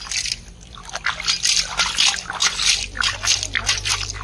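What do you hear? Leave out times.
A carp thrashing in a shallow metal pot of water, making a quick, irregular run of sharp splashes and slaps.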